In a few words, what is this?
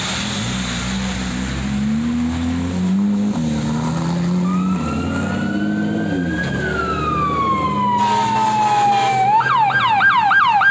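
siren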